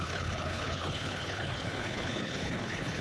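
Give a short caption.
A vehicle's engine running on the move, a steady low drone with higher whining tones that slowly rise and fall in pitch, over a constant rush of road noise.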